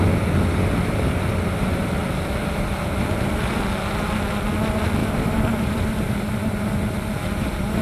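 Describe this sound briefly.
Electric motors and propellers of a small camera drone, heard from the on-board camera: a steady whine that wavers slightly in pitch, over rushing wind on the microphone.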